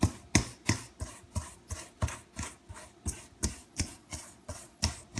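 A metal fork scraping and knocking against a stainless steel bowl in steady strokes, about three a second, as softened butter and brown sugar are mixed together.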